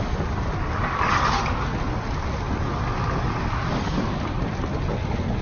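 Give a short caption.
Steady low rumble of a car driving, road and wind noise.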